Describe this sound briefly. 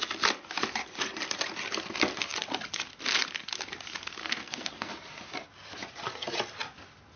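A cardboard shipping box and its packing being opened by hand.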